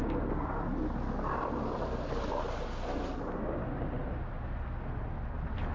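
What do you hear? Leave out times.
Car driving on a snow-covered street, heard inside the cabin: a steady low rumble of tyres and engine, with an occasional faint click.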